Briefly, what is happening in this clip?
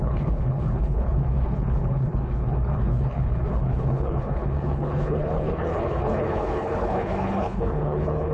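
Renault Mégane RS's 2.0-litre turbocharged four-cylinder heard from inside the cabin, pulling hard at track speed.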